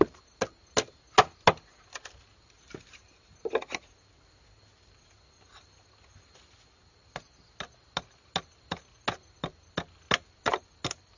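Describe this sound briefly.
Bamboo pegs hammered into green bamboo sections.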